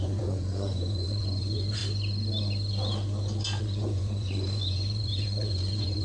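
An insect trilling at a high, steady pitch in three long stretches of two to three seconds each, with short bird chirps in between, over a steady low hum.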